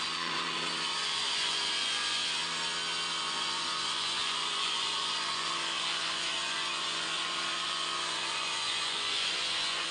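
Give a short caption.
Table saw running and ripping a wooden board, the blade's steady hum under a loud cutting hiss.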